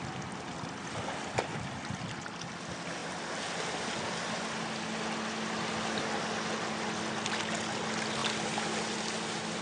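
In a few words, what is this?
waves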